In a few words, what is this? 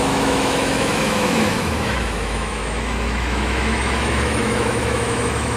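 truck engine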